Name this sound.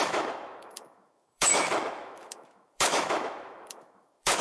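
pistol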